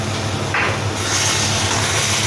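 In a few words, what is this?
sizzling pan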